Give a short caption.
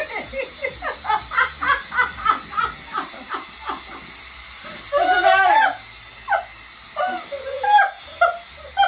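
Women laughing hard in quick runs of bursts.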